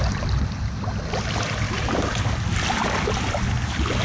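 Wind rumbling on an action camera's microphone over a paddleboard on open water, with small splashes and drips of water.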